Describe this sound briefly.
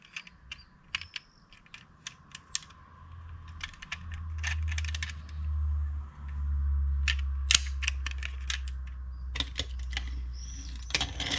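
Cardboard box and plastic packaging tray of a diecast model car being handled and opened: quick crinkles, tears and clicks.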